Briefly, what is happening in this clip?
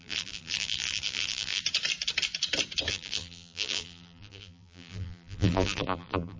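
Steel hydraulic bottle jack being worked by hand under an aircraft nose gear strut: a quick run of light metallic clicks and rattles.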